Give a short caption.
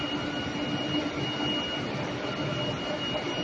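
Steel long-bar induction heat-treatment line running.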